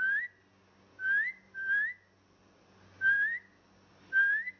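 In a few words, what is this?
cockatoo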